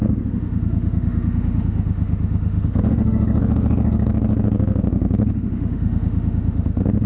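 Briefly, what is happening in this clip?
Triumph Scrambler 1200 XC's 1200 cc parallel-twin engine running at low revs.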